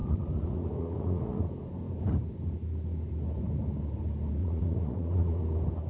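Onboard sound of an electric RC touring car driving on asphalt: a steady low rumble of tyres and chassis vibration picked up by the car-mounted camera, with a faint motor whine that rises and falls in pitch as the car speeds up and slows. A single short knock comes about two seconds in.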